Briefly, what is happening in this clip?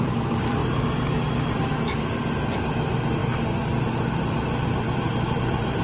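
Hydraulic crane running off the Ford F-550's 6.7 L Power Stroke diesel: a steady hum of engine and hydraulic pump as the Stellar 5521 boom extends out.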